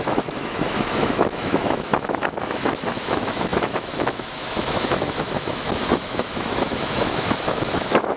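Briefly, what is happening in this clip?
Sleeper coach on the move, heard from the driver's cabin: a steady mix of road, engine and wind noise on the microphone, broken all the way through by short knocks and rattles.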